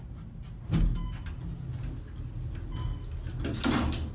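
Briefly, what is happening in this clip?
Westinghouse traction elevator's sliding doors closing.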